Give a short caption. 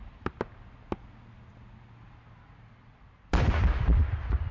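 A ten-inch (No. 10) triple-core chrysanthemum firework shell. About seven sharp pops come from the small bursts on its rising tail as it climbs.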